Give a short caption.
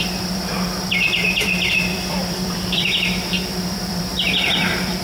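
Northern mockingbird singing at night.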